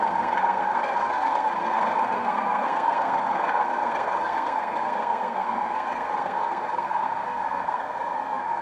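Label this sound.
model locomotive sound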